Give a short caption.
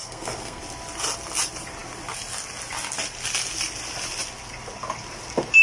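Cardboard box flaps and bubble wrap rustling and crackling as a wrapped item is pulled out by hand.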